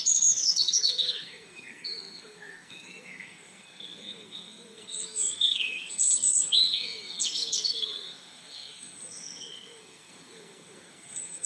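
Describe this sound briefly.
Small birds singing.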